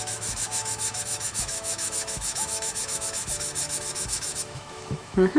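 Felt-tip of a Chameleon alcohol marker scratching across paper in rapid back-and-forth colouring strokes, a tip she finds a little dry. The strokes form an even, quick rhythm of about ten a second and stop about a second before the end.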